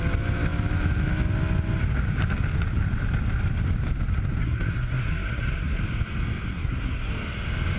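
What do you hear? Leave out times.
KTM V-twin adventure motorcycle under way, its engine note climbing several times as it accelerates, over heavy wind rumble on the microphone.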